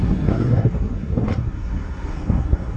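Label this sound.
motorcycle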